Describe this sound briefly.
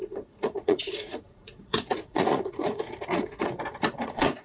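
A clear plastic blister tray is being handled and pulled apart, giving crinkling, creaking and tapping of thin plastic with two longer bouts of crinkling.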